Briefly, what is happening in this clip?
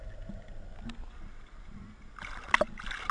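Pool water sloshing and lapping against a camera held at the surface, with sharp splashes now and then.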